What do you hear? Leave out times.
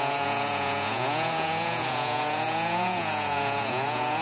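Petrol chainsaw ripping lengthwise through a small but very hard log. The engine note wavers up and down as the bar bogs and recovers in the cut.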